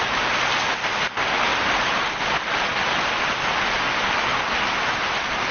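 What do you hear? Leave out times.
Heavy downpour: a steady, even hiss of rain falling on a paved road and trees, with a few brief sharper ticks.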